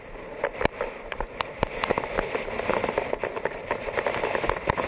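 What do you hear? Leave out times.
Wind rushing over the microphone of a road bike rider on a windy descent, with tyre noise on the tarmac and many sharp crackles.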